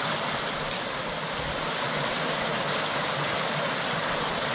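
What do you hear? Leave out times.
Clear mountain stream running steadily, a continuous even rush of water.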